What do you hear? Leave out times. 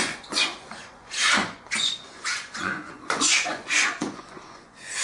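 A man's sharp, forceful breaths, about nine short huffs at an irregular pace, timed with fast martial-arts strikes.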